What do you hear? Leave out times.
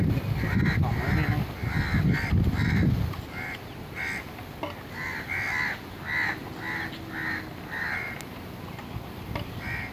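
Crows cawing in long runs of short, rapidly repeated calls, with a few pauses.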